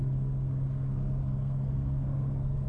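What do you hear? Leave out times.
Semi truck's diesel engine running steadily under way.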